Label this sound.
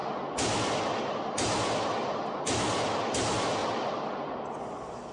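pistol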